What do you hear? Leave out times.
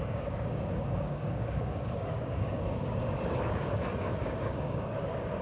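Handheld gas torch burning with a steady, unbroken rushing noise as its flame is played over cheese-topped pizzas in clay cups.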